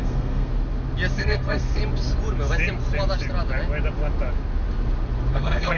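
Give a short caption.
Mitsubishi Lancer Evolution VIII's turbocharged four-cylinder engine heard from inside the cabin under hard acceleration.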